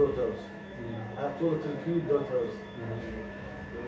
:jaramanah: :nashwang about unhcr and general support for iraqi refugees: - twentyfive